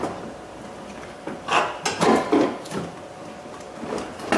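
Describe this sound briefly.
Hard plastic cooling-fan shroud knocking and scraping against the condenser and surrounding parts as the fan assembly is worked loose by hand: irregular knocks and clatter.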